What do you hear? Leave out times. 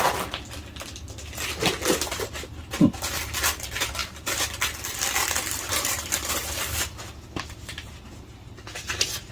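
Paper and plastic packing rustling and crinkling in irregular bursts as a parcel is unpacked by hand.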